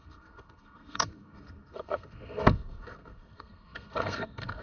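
Plastic car interior trim being worked with a plastic trim lever: scattered clicks, scrapes and knocks, the loudest a knock just under three seconds in, with a cluster of clicks about four seconds in.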